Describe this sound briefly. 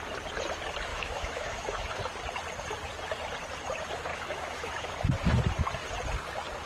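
Woven bamboo fish trap being handled while it is emptied.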